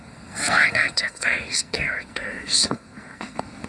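A person whispering, from about half a second in until about three seconds in, followed by a couple of faint clicks.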